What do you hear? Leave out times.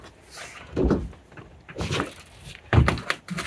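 A kayak's hull knocking and thumping against foam roof-rack pads on a truck roof as it is lifted and shifted into place, in irregular bangs.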